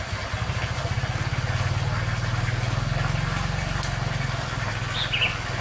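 A motor engine running with a steady low, pulsing rumble that swells about half a second in and eases slightly near the end, with a few faint bird chirps.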